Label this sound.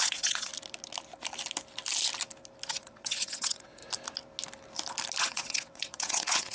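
foil wrapper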